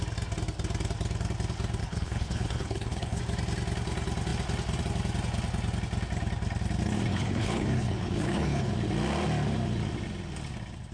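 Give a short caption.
2016 Harley-Davidson Dyna Low Rider's air-cooled Twin Cam 103 V-twin running steadily at idle.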